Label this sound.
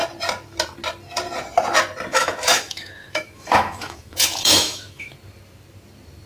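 kitchenware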